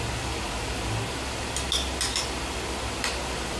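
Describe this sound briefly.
Cutlery clinking against a plate while eating.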